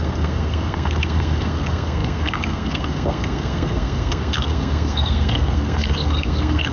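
Close-miked chewing and lip-smacking as grilled chicken is eaten by hand: many short wet clicks and smacks, irregular, over a steady low hum.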